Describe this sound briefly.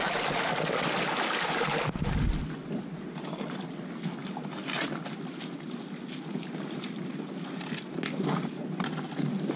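Water rushing steadily over the expanded-metal riffles of a gold-panning sluice box.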